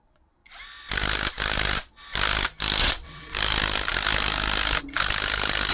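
Cordless 20 V drill driving bolts into the clutch cover of a Bajaj Discover 150 motorcycle engine. It starts about a second in and runs in about six short bursts with brief pauses between them, the last two running longer.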